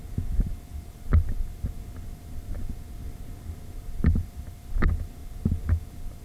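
Mountain bike riding down a bumpy dirt trail, heard through a helmet-mounted camera: a low rumble broken by sharp knocks and clatters as the bike hits bumps, the loudest about four and a half seconds in.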